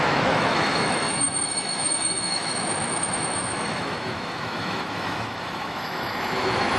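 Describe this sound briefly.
Freight train of bogie box vans rolling past close by.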